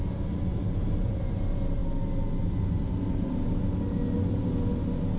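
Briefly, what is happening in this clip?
PistenBully 600 snow groomer running steadily as it pushes snow, heard inside its cab: a deep engine drone with a steady whine laid over it.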